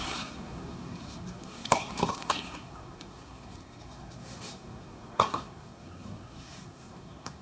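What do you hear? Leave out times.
Kitchenware clinking and knocking: cooked tomato, onion and green chilli pieces are moved from a bowl into a stainless-steel mixer-grinder jar, with about five short, sharp knocks spread through.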